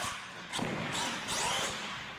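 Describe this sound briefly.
An R/C monster truck's electric motor whines, rising and falling in pitch as the truck speeds up and slows down. Its tyres scrub on the concrete floor, with a few sharp knocks as it hits the ramps.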